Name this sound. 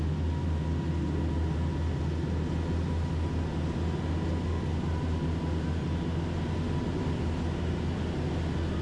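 ferry engine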